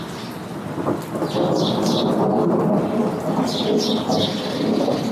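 Rolling thunder rumbling, swelling about one and a half seconds in and staying loud. A bird sings over it, repeating a short high chirp in pairs every couple of seconds.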